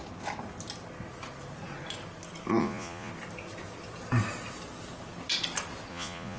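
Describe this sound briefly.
Eating: scattered clinks of a fork on a plate, with quiet chewing between them.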